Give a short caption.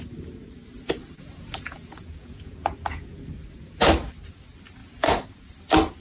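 Slime worked by hand: faint sticky crackles.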